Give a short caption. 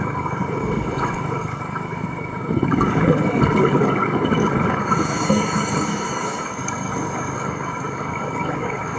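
Underwater sound of scuba breathing.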